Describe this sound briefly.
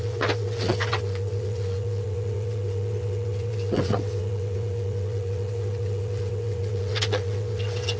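Scattered light clicks and knocks as wooden jig parts with plastic roller wheels and bolts are handled and set down on a wooden tabletop, over a steady low hum.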